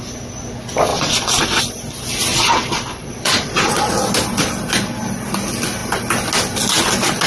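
Paper and plastic-packed stamp sets being handled: rustling with many light clicks, starting about half a second in, and one sharp click near the middle.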